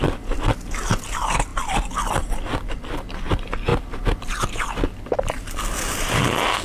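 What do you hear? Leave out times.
A person biting and chewing chunks of crunchy ice close to a lapel microphone: a continuous run of crisp crackling crunches.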